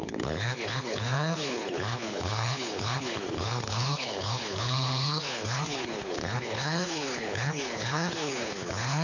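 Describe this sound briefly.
Two-stroke Husqvarna chainsaw limbing a fallen tree.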